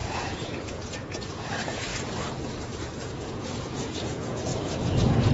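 Toothbrush scrubbing a hen's legs: faint, quick scratchy brushing strokes against the crusty raised scales of a scaly leg mite infestation, worked to loosen them.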